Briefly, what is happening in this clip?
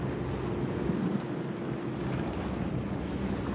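Waterjet-propelled catamaran ferry passing with a steady low engine drone, mixed with the wash of waves and wind buffeting the microphone.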